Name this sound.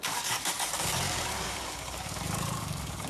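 car engine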